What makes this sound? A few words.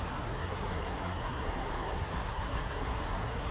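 propeller plane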